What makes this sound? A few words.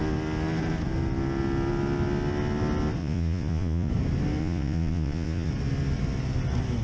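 motorcycle engine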